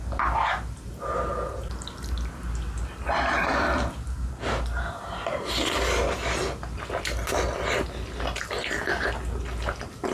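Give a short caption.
Close-up eating sounds: a spoon and ladle scooping rice cake and dumpling soup, broth dripping, and chewing, made up of many short clicks and small wet noises.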